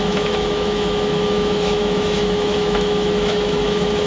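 Steady workshop background hum with one constant faint tone, and a few faint light ticks.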